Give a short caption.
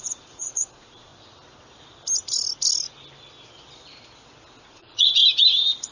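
Songbirds singing and chirping in scattered bursts.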